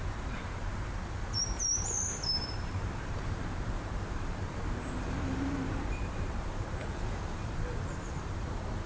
Pastorijstraat, Buggenhout, België - Parkje
[Zoom H4n Pro] Small, quiet park in the center of Buggenhout.
Buggenhout, Belgium